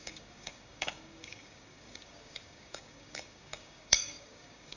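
Light, irregular clicks and taps against a glass mixing bowl as mashed potato and spices are mixed in it, about a dozen in all, with one sharper click about four seconds in.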